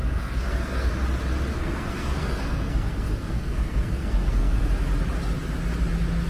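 Low, steady engine rumble of motor traffic, with a further steady hum coming in about five seconds in.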